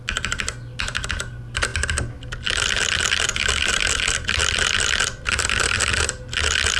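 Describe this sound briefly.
Typing sound test on a 60% mechanical keyboard with Cherry MX Brown tactile switches in an acrylic case.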